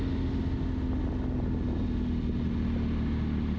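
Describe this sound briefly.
Motorcycle engine running at low speed with wind noise on the helmet microphone.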